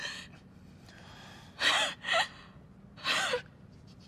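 A distressed woman gasping and sobbing: a few sharp, breathy gasps, two of them close together about two seconds in, some breaking into a brief whimper of voice.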